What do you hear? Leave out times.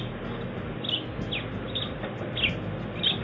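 House sparrow chirping.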